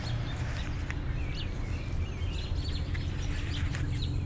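Birds chirping faintly over a steady low hum.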